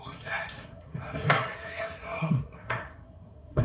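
A few sharp knocks and taps of things being handled in a kitchen, over faint talk. The loudest knock comes about one and a half seconds in, and there is a heavier thump near the end.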